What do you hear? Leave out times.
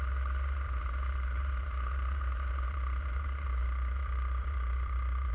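Paramotor engine and propeller running steadily in flight.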